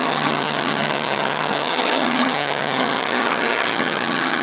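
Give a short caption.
Gasoline-engine pickup truck pulling a weight-transfer sled under heavy load, its engine running loud and fairly steady at high revs.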